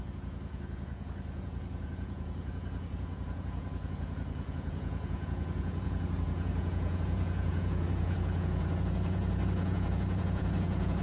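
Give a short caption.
Log Father LF 2236 band sawmill's engine running steadily, slowly growing louder.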